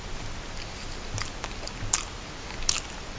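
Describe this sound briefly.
A person chewing a mouthful of pot roast and vegetables with the mouth closed: soft wet clicks and smacks at an irregular pace.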